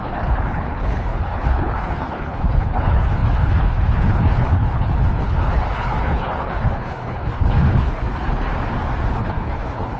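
Steady roar of road traffic with an uneven low rumble underneath.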